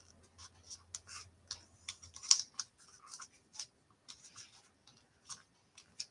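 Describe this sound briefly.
Fingers handling and pressing small paper die-cut pieces onto a cardstock card: faint, irregular scratchy rustles and light taps.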